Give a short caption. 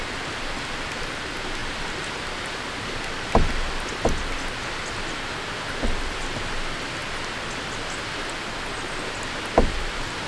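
Steady hiss and trickle of water along a paddled canoe's hull, with small drips and ticks.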